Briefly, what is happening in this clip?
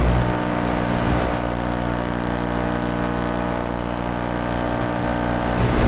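Electric motor and propeller of an RC model plane running under power, heard through the onboard FPV camera's microphone as a steady buzzing drone of many tones.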